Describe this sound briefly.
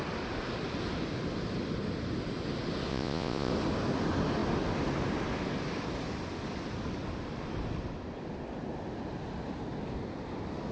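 Ocean surf breaking and washing up a sandy beach in a continuous wash, with wind rumbling on the microphone.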